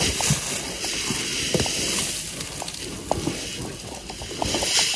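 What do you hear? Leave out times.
African elephant dust-bathing: her trunk scrapes up dry soil and leaf litter and flings sand over her back. A faint rustling hiss comes in several surges, with small crackles of dry leaves.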